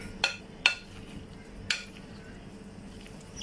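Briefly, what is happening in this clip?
Wooden spoon tossing a chopped red cabbage and potato salad in a glass bowl, striking the glass in about seven sharp, ringing clinks at irregular intervals.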